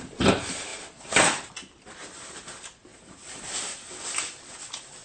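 Close-miked eating: two loud crunches about a second apart near the start, followed by softer, irregular chewing.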